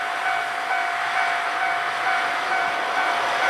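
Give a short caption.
Railway level-crossing warning bell ringing in a steady repeating pattern as an electric train approaches on the line.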